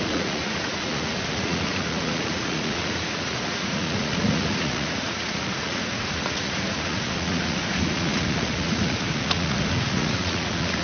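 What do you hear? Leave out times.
Thunder rumbling in a thunderstorm over a steady hiss of rain.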